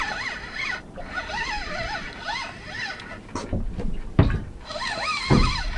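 Spinning reel being wound hard against a fighting fish, giving a squeaky whine that wavers up and down with the cranking. A few dull thumps come about halfway through.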